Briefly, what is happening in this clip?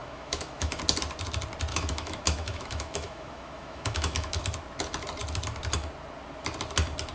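Typing on a Vortex Race 3 mechanical keyboard: quick runs of keystroke clicks in bursts, with short pauses between them.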